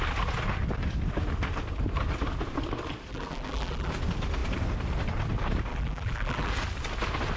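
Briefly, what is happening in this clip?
Wind rumbling hard on the microphone of a mountain bike descending fast on a dirt trail, mixed with steady tyre noise and irregular clatter over rough ground.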